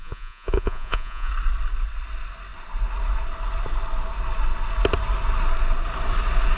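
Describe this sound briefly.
Skis sliding and scraping over groomed snow at speed, with low wind rumble on the microphone that comes and goes.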